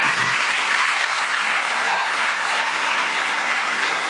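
Audience applauding: a dense, steady clapping.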